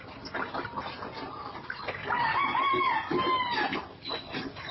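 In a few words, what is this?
rooster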